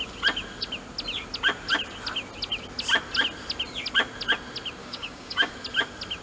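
Young white-headed leaf monkeys crying from hunger: many short, high-pitched calls overlapping and repeating several times a second, with a stronger call roughly once a second.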